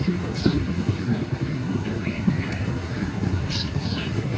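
Outdoor ambience: short, faint bird chirps several times, over a low, uneven crackling noise.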